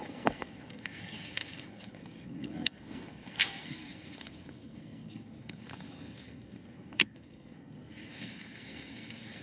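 Choppy bay water lapping and sloshing around a wading angler, with wind on the microphone and a few sharp clicks, the loudest about six and a half seconds in.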